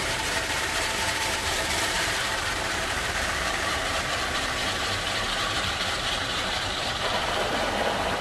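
Automatic car wash heard from inside the car's cabin: water jets spraying steadily over the windshield, roof and glass, with the steady hum of the wash machinery.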